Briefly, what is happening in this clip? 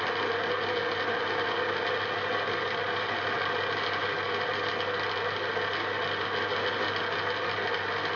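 Geared metal lathe running steadily at low spindle speed, its headstock gears giving an even whine and rattle.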